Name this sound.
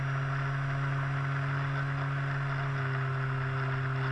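RC airplane motor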